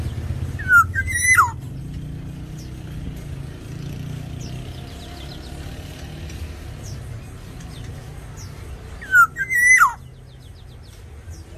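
Black-naped oriole of the Sumbawa form giving two loud fluty whistled calls about eight seconds apart, each a short upward slur that swoops down. A steady low rumble runs underneath, with faint thin chirps from other birds.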